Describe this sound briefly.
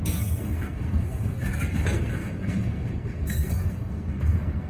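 Freight cars rolling past on steel rails: a steady low rumble of wheels and trucks, with irregular sharp clicks and clanks from the wheels over the rail.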